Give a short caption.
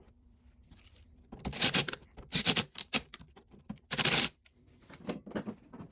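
Hands working wiring and plastic inside a lawn mower housing: fainter rustling and scratching, broken by four short, loud scrapes.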